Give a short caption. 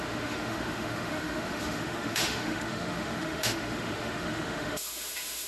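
A pot of pork offal simmering in broth on an electric stove, a steady bubbling hiss, with metal tongs clinking against the stainless steel pot a few times.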